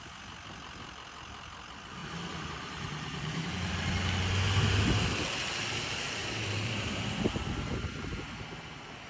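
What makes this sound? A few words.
truck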